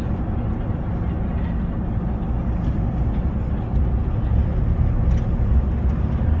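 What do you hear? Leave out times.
Steady low rumble of engine and tyres heard inside a pickup's cab while driving on a snowy road.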